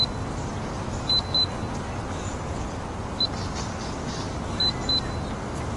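Short, high-pitched beeps at one steady pitch, mostly in pairs, repeating every second or two over steady background noise.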